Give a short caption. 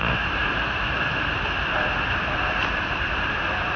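Steady insect chorus making a high, even drone.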